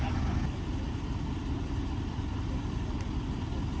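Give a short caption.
Engines of parked emergency vehicles idling, a steady low hum that changes abruptly in level several times.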